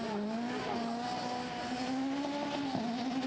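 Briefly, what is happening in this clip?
Rally car engine held at high revs as the car slides through a loose gravel corner.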